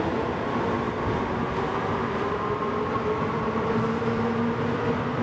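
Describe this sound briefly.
JR Kyushu 787 series electric limited express train accelerating away from the platform, its motors whining in several tones that rise steadily in pitch, over the running noise of the wheels on the rails.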